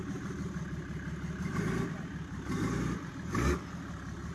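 Rock-crawler buggy's engine running under load as it climbs rock ledges, revved in three short bursts; the last, about three and a half seconds in, is the loudest.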